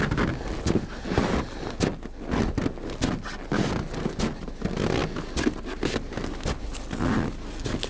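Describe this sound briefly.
Footsteps crunching through dry, wind-packed snow in quick irregular steps, with clothing rustle.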